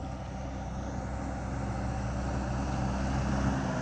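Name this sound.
road traffic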